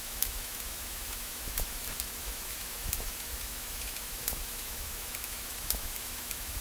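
Scattered light clicks and rustling from a small Phillips screwdriver backing screws out of a plastic laptop bottom case and from the loose screws being handled, over a low steady hum.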